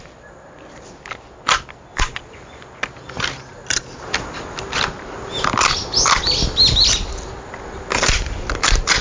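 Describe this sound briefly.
Tokyo Marui Glock 17 Gen4 gas blowback airsoft pistol firing, each shot a sharp crack.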